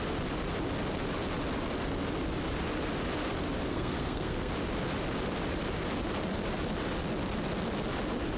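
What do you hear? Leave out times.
Motorcycle engine running at road speed, its note drifting up and down with the throttle, under heavy wind rush on the camera microphone. Loud and continuous throughout.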